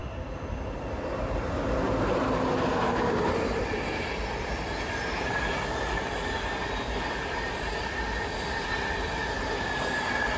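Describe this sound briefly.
Intercity passenger train running through a station.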